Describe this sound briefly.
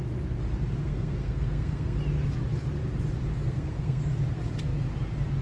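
A steady low engine hum running without change.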